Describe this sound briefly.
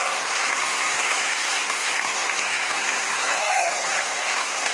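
Audience applauding steadily after a stage performance, with a few voices calling out over the clapping.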